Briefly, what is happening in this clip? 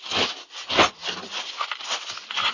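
Handling noise: rustling of a padded jacket and work gloves, with scraping and small clicks as wires and a plastic housing are handled on top of a car battery.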